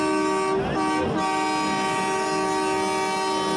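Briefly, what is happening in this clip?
Air horns of several semi-trucks blowing together in a loud, steady, discordant chord.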